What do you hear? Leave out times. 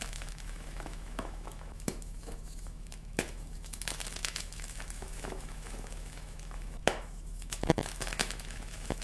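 Fresh blocks of gym chalk (magnesium carbonate) crushed and crumbled by hand into loose chalk powder: dry, crisp crunches and snaps at irregular intervals, with soft powdery crumbling between.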